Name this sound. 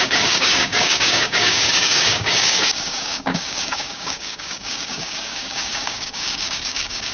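sanding block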